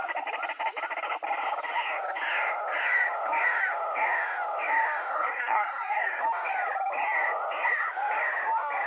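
White-breasted waterhen calling: a fast chatter that settles, about one and a half seconds in, into a steady series of harsh 'ruak' notes, about two a second.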